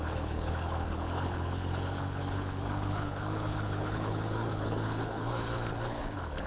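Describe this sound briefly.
Suzuki GS150 motorcycle's single-cylinder engine labouring at walking pace up a steep loose-stone climb, held at about 4–5 thousand rpm.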